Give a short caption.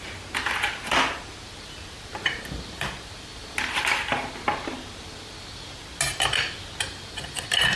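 Transmission clutch plates clinking against each other and the clutch drum as steel and friction plates are stacked one at a time into a 47RE forward clutch pack. Irregular light metallic clinks, some with a short ring.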